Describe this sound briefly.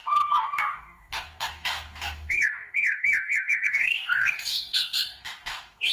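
White-rumped shama singing loudly: a long, varied run of whistled phrases and fast clicking, chattering notes, broken by a few short pauses.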